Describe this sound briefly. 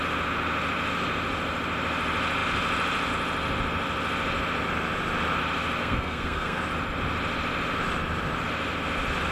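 Farm tractor engines running hard under load as they pull loaded trailers through deep mud.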